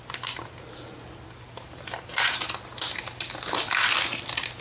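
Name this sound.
plastic mailer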